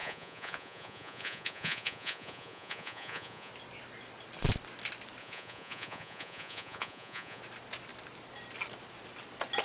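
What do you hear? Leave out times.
Several cats eating from food bowls: irregular small clicks and clinks as they eat and push at the bowls.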